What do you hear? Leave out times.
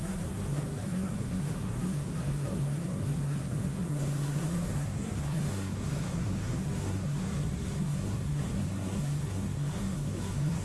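Cabin drone of a Cessna 421C's twin piston engines and propellers on approach, a steady hum with a few strong tones.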